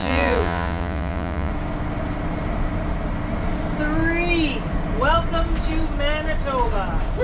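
Steady engine and road drone inside a motorhome cab, overlaid by several drawn-out rising-and-falling whooping cheers: one about half a second in, then a string of them in the second half.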